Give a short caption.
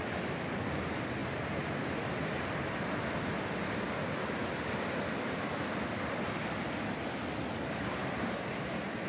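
Muddy, fast-flowing Chenab River rushing through rapids over rocks: a loud, steady noise of turbulent water.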